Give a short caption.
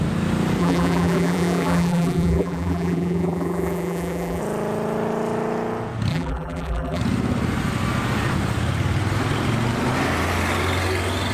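Cars accelerating hard past one after another, the engine notes climbing in pitch through the gears, dropping at each shift and falling away as they pass.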